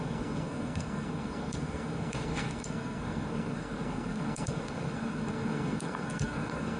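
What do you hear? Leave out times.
Lock pick clicking against the pins of a brass pin-tumbler padlock during single-pin picking: a dozen or so small, sharp clicks at irregular intervals.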